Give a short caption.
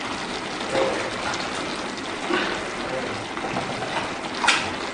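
Meat and vegetables sizzling softly in a clay tagine over a gas flame, a steady faint hiss, with a few light knocks as potato wedges are set into the pot.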